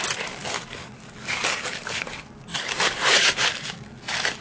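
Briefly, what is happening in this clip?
Hands tearing open and crumpling the wrapping and tissue around a package, in a run of irregular crinkling bursts.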